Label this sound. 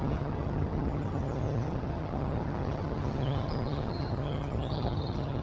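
wind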